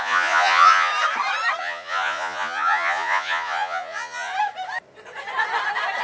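Several people laughing and chuckling together, their voices overlapping. The laughter breaks off abruptly about four and a half seconds in, then picks up again.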